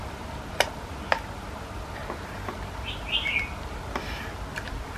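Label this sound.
film camera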